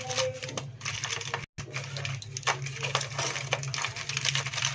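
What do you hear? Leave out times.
Aluminium foil crinkling in quick irregular crackles as hands fold and press it shut around a food packet, over a low steady hum.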